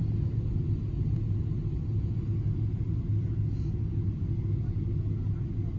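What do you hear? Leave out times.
Jet airliner cabin noise in flight: a steady, low rumble of engines and airflow heard from inside the cabin.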